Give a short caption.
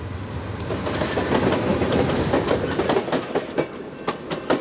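Freight train cars rolling past on steel rails with a steady rumble.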